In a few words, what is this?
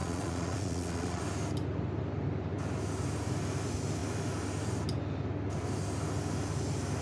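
airbrush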